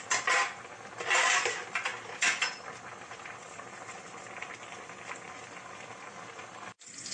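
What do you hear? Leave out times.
Vegetables simmering in a steel pot.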